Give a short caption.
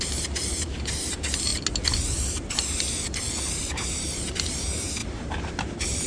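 Aerosol spray paint can hissing in long bursts with a few short breaks, laying a thin white undercoat for a yellow fill.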